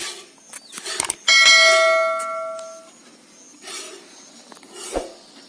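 A steel milk pot clangs about one and a half seconds in, after a few lighter knocks, and rings out for about a second and a half. Soft spurts follow as the cow is milked by hand into the pot.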